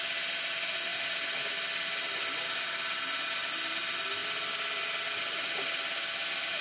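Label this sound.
CNC router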